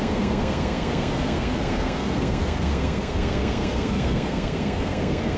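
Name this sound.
ocean waves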